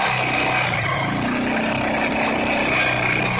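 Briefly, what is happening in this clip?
Four-wheeler (ATV) engine running while riding, its pitch dropping and picking up again a few times as the throttle changes.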